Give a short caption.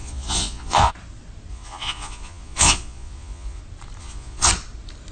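Thick white slime with small foam beads being poked, stretched and kneaded by hand.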